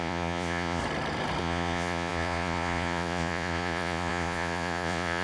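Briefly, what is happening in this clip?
A boat under way.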